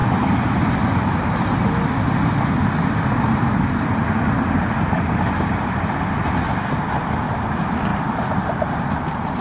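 A horse's hoofbeats as it canters over a dirt and grass arena, under a steady low rumble.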